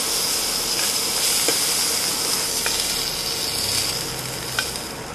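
Sliced mushrooms sizzling in olive oil in a very hot nonstick pan: a steady hiss that eases slightly near the end, with a few light clicks.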